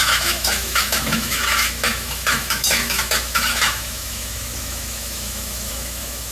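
A metal spoon clinking and scraping against a bowl and an aluminium pot as seasoning is stirred into hot lard, which sizzles: the first frying of the seasoning for rice. The clinking stops about three and a half seconds in, leaving a steady sizzle.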